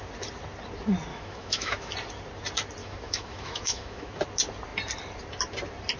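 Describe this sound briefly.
Irregular sharp crackles and clicks as crispy deep-fried pork skin (bagnet) is broken apart by hand, with chewing between them.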